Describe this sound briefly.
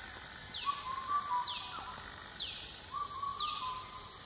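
Dholes whistling.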